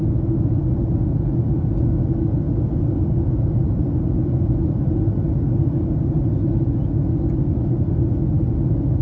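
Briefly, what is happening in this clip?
Steady cabin noise inside a Boeing 737-800 in flight: an even low rumble of engines and airflow, heard from a window seat.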